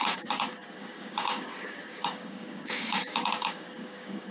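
Computer keyboard and mouse clicking, with sharp clicks coming singly and in quick clusters of three or four.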